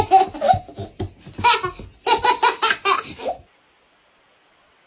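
A toddler laughing in several bursts of giggles that stop about three and a half seconds in.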